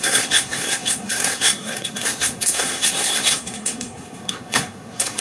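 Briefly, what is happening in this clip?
Monroe LN160X stepped-drum mechanical calculator being hand-cranked through a division by repeated subtraction.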